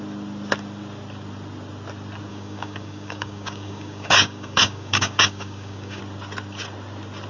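Hands pressing and patting a small chalkboard-painted panel down onto a foam block as hot glue sets: a light tap about half a second in, then a quick run of five taps around the middle, over a faint steady hum.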